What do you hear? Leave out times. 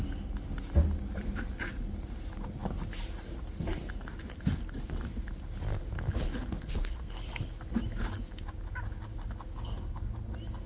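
Rabbit biting and chewing watermelon flesh: faint, quick, moist crunching clicks, with a few louder knocks.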